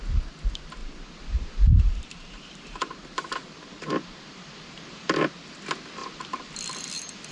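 Spinning fishing reel being worked by hand, giving scattered light mechanical clicks. A dull low thump about one and a half seconds in is the loudest sound.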